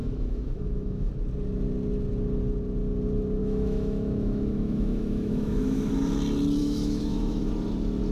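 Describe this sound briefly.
Car engine heard from inside the cabin while lapping a race track.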